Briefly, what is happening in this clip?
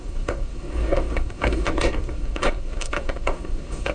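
Display bezel of an ASUS UX303LA laptop being fitted onto the display lid: a series of sharp plastic clicks and knocks.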